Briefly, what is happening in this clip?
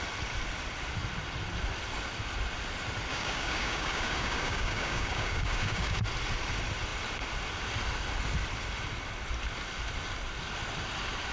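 Whitewater rapids of a mountain river rushing, loud and steady, as heard from the bank.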